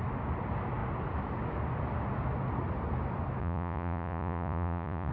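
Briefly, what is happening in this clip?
Steady, continuous roar of distant freeway traffic: an even wash of tyre and engine noise from many cars, with a low rumble underneath.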